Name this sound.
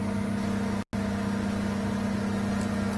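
hum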